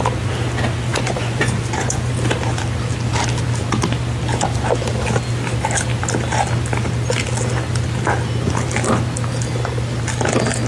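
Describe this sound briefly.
A husky gnawing and crunching a Purina Busy Chewnola chew treat.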